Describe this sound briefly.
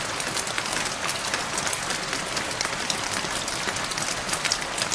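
Steady rain, an even hiss thick with small drop ticks.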